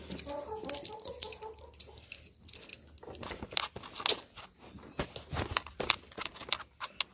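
Crinkling and clicking of a foil blister strip as a tablet is pressed out of it: irregular small snaps and crackles, a few each second.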